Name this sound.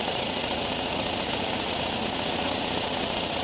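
kart engine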